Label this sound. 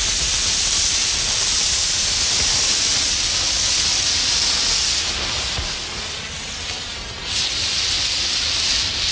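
flare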